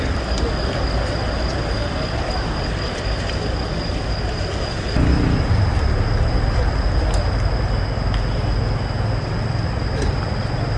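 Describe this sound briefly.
Outdoor night ambience.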